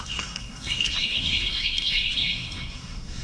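A bird singing a quick run of short, repeated high chirps, about five notes a second for under two seconds, with a steady faint high whine behind it.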